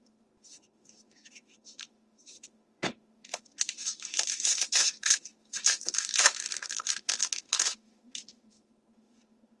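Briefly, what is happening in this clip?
Trading cards handled and flipped through by hand.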